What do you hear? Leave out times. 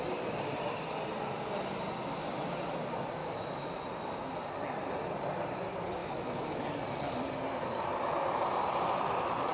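Model diesel locomotive running along its track.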